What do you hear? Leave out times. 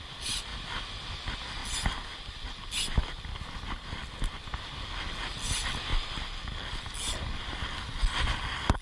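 Ryobi spinning reel being cranked to retrieve line on a fish, a steady mechanical whir with irregular clicks.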